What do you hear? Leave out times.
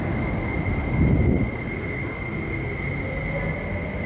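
MTR Tuen Ma Line electric train pulling out of the platform and accelerating away. It makes a steady high whine, joined by a lower tone that rises as it gathers speed.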